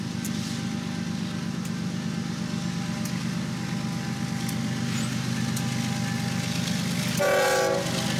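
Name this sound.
train horn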